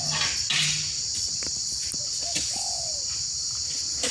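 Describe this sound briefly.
Steady high-pitched chorus of insects over an oil palm plantation, with short bird calls now and then.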